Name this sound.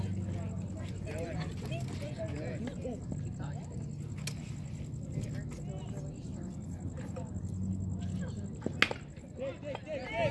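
baseball bat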